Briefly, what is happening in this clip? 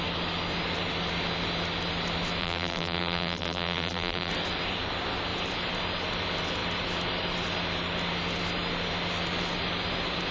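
Steady in-flight drone of a Dyke Delta's Mazda rotary engine and propeller, with airflow noise, heard through the aircraft's intercom, which makes it sound thin and band-limited. A low hum runs under an even rush of noise.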